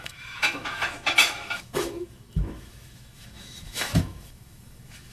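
Metal muffin tin handled and set down on a kitchen counter: a run of clattering and rattling knocks, a dull thud about two and a half seconds in, and one more knock a little later.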